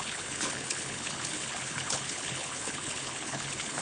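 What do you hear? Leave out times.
Steady trickling, rushing water.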